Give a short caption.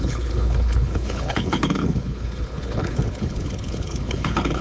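Wind buffeting the microphone on an open boat at sea, with water washing against the hull. A few short sharp clicks and knocks stand out, about five of them spread through.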